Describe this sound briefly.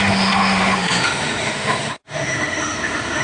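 JCB 3DX backhoe loader's diesel engine running steadily.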